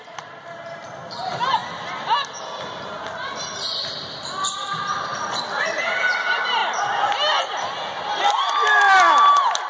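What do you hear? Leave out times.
A basketball being dribbled on a hardwood gym floor.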